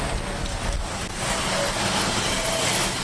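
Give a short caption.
Street traffic with a vehicle engine running close by, a continuous rumbling noise.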